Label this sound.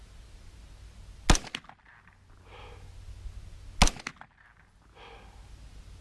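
pistol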